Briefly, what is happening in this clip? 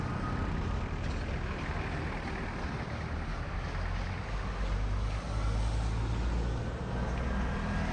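Road traffic.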